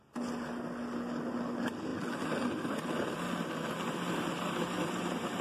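Electric countertop blender switched on about half a second in and running steadily, blending boiled dried chiles with water, garlic and anise into salsa. Its motor hum drops a little in pitch about two and a half seconds in.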